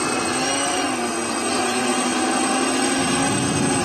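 Propellers of a twin-propeller VTOL flying-wing model aircraft droning faintly and steadily in airplane-mode flight as it comes in to land, growing a little louder near the end as it approaches.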